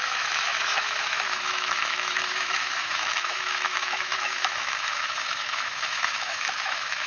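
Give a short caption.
Food frying in oil in a nonstick frying pan on a portable gas stove.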